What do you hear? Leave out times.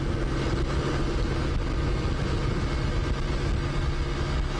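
Scooter engine running steadily while riding at road speed, with a steady whine, under heavy wind noise on the microphone.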